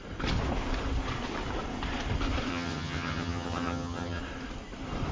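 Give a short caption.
Yeti SB150 full-suspension mountain bike riding down a dirt trail: tyres rumbling over the ground, with the bike rattling and knocking over rough spots and a steady hum under it.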